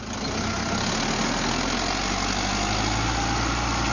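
New Holland 70-56 tractor's diesel engine running steadily under load while it pulls a plough through the soil, the sound swelling over the first second.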